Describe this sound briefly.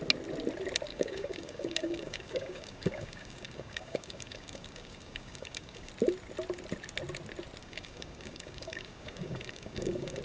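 Underwater reef ambience heard through a camera's waterproof housing: many scattered sharp clicks.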